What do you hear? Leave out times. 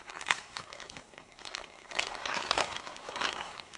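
Clear plastic bag crinkling and rustling in short, irregular handfuls as it is handled and its contents are pulled out.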